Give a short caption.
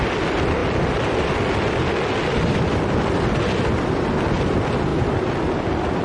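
Steady, loud wind buffeting the microphone of a camera on a moving bicycle.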